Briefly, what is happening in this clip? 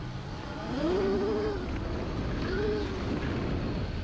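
Electric dirt bike (a Kawasaki KX85 converted with a 72 V Wired Off-road GK-85 motor kit) being ridden, with steady wind rush on the rider's in-ear microphones.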